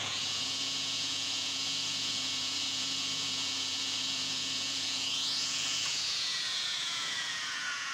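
Sliding table saw driven by a 3 hp single-phase motor, switched on with its freshly refitted circular blade spinning free and cutting nothing. Its whine rises to full speed about half a second in, holds steady, then falls in pitch from about six and a half seconds in as the saw winds down.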